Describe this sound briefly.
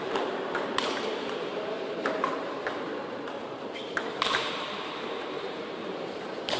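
Celluloid-type table tennis ball clicking sharply off bats and bouncing on the table in short rallies, with gaps between points, over a steady background murmur of a large hall.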